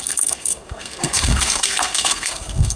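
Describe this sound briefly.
A dog wading and pawing through a shallow, rocky creek, the water splashing in quick bursts.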